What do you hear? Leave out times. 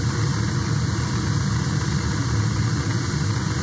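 A loud, steady rumbling noise, dense and unbroken, heaviest in the low end, with no speech or distinct events.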